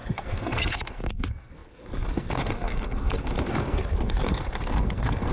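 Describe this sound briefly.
Wind buffeting the microphone in a heavy low rumble.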